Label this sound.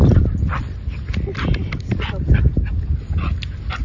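dog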